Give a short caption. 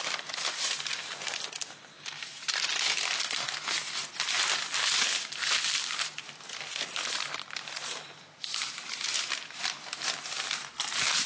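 Butcher paper crinkling and rustling in irregular bursts as it is folded and pressed down by hand around a wrapped brisket.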